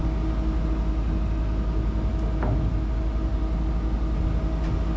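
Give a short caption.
Engine of a work lift running steadily.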